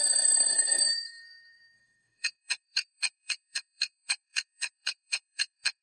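Alarm clock bell ringing with a rapid rattle for about a second and a half, then dying away. About a second later a clock starts ticking evenly, about four ticks a second.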